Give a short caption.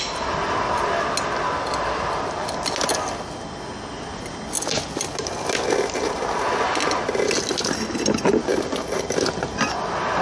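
A hammer striking steel plugs and feathers (splitting wedges) set in drill holes in stone.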